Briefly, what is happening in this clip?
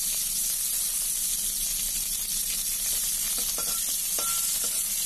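Green chillies and nigella seeds sizzling in hot oil in a wok: a steady hissing fry, the tempering stage of the dish.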